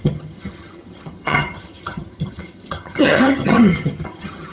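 A woman coughing: a short cough about one and a half seconds in, then a longer, louder cough with throat clearing about three seconds in.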